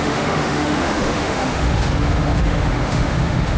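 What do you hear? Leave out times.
Motorboat engine running steadily under a constant rush of water and wind.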